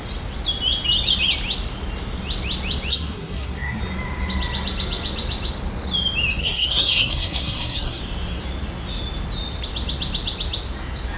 Shuishang Ln., Puli Township - Bird sounds
Bird sounds, Crowing sounds, Morning road in the mountains